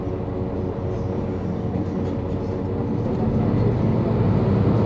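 Mercedes-Benz Citaro C2 city bus's rear engine idling at a standstill: a steady, even drone that grows louder after about three and a half seconds.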